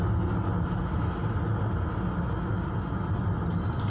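Steady road and engine noise of a car driving on a highway, heard from inside the cabin: an even low rumble with no change in level.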